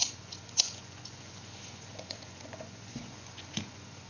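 A few light clicks and taps, the sharpest just under a second in, from hands handling things while the alcohol burners under a model Stirling engine are lit, over a steady low hum.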